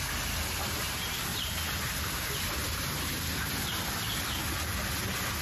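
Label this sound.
water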